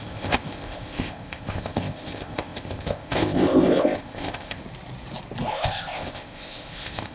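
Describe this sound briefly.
Handling noise as small items are stowed inside a tent: scattered light clicks and taps.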